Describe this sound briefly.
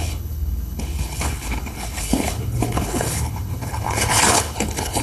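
Hands unpacking a cardboard gift box: posters and paper rustling, and irregular clinks and knocks as a glass water bottle is handled against the box.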